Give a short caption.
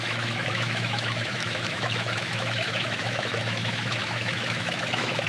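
Small creek trickling and running steadily over logs and debris.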